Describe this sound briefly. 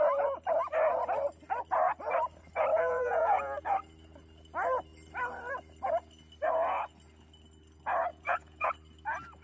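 A pack of about nine beagles baying and chopping on a rabbit's track, many voices overlapping.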